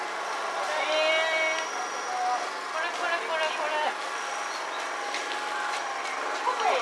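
Background crowd chatter: several people talking at once nearby, with no one voice clear.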